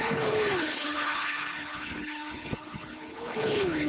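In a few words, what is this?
racing motorcycle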